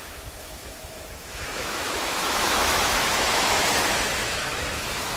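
Sea waves washing onto a beach, a steady surf wash that swells about one and a half seconds in.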